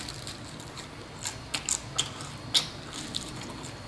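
A mouthful of pizza crust being chewed close to the microphone, with irregular short crisp crunches and clicks.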